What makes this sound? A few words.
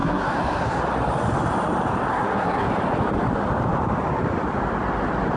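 vehicle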